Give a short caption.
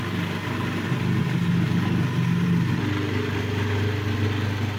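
A small electric motor running steadily with a hum.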